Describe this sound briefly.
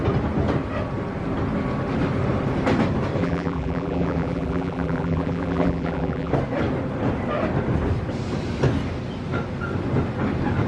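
Inside a JR 117 series electric multiple unit running at speed: a strong rumble of wheels and running gear.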